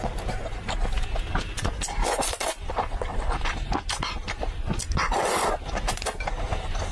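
Close-miked eating of noodles in chili broth: wet mouth clicks and chewing, with two longer slurps about two and five seconds in.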